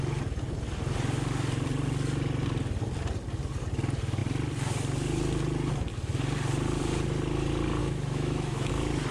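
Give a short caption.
Honda ATC 200M three-wheeler's single-cylinder four-stroke engine running while riding, its revs rising and falling a little with the throttle. A few short rushes of noise come over it.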